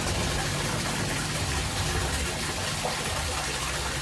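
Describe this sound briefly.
Steady rush of running water from an aquarium's water circulation, an even hiss without rhythm.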